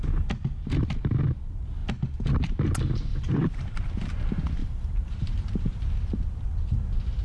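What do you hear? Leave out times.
Rustling and handling noise from a player moving through dry brush and leaf litter, with heavy rumble on the microphone and many scattered clicks.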